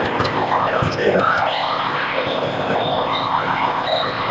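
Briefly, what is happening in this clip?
Live sound of a crowded indoor volleyball hall during a rally: many overlapping voices of players and spectators, with occasional sharp thuds of the ball being hit.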